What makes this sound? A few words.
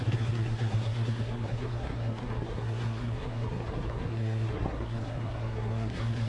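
drone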